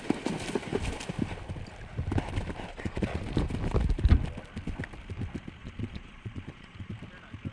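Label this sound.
horse hooves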